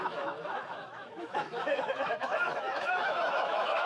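Comedy club audience laughing and chuckling, the laughter swelling and getting louder from about one and a half seconds in.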